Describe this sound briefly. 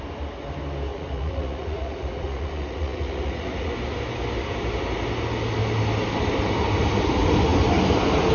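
Class 150 Sprinter diesel multiple unit arriving at a station platform, the hum of its underfloor diesel engines and the rumble of its wheels growing steadily louder as it approaches and draws alongside.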